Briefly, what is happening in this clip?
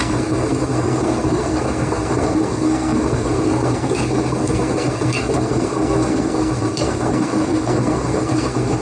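Tamarind broth (pulusu) simmering steadily in a metal pot, with a faint steady hum under it. A few light clicks and taps of a spoon against the pot come as moong dal fritters are dropped into the broth.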